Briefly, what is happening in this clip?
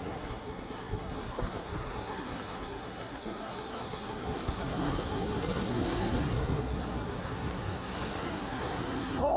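Sea waves breaking and washing over the rocks of a breakwater, with wind buffeting the microphone.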